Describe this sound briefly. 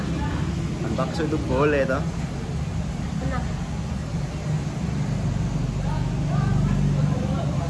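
Busy background of voices over a steady low rumble of road traffic.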